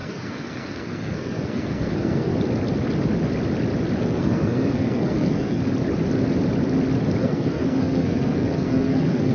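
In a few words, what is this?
rushing noise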